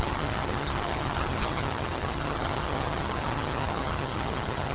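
Steady rushing of a shallow stream riffle running over rocks, with a thin high hiss over it that stops suddenly about three seconds in.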